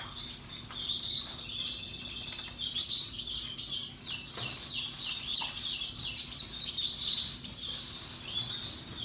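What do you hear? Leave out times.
Several caged domestic canaries singing together: long runs of rapid trills with some held whistled notes, overlapping without a break.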